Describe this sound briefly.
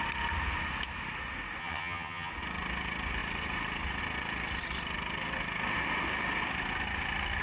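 Go-kart engine running under the driver, its revs climbing and dropping several times as the kart drives through the corners, over a heavy low rumble.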